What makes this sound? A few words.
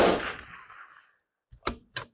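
rifle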